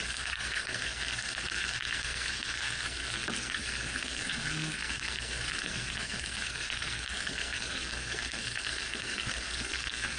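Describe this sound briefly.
Underwater coral-reef ambience: the steady crackle of snapping shrimp, a dense fizz of tiny clicks with a few louder pops scattered through it.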